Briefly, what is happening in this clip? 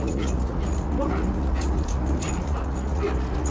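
German shepherd whining and yipping in short, sliding high cries, excited as it jumps again and again for a raised hand.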